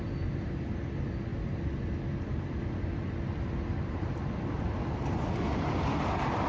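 Road traffic noise: a steady low rumble, with a vehicle passing on the road that swells and is loudest near the end.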